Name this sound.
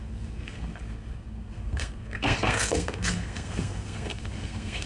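rustling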